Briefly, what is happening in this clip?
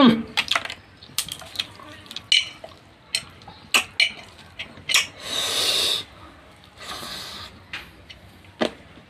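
Close-up eating sounds of a person eating snail curry by hand: many wet lip smacks and chewing clicks.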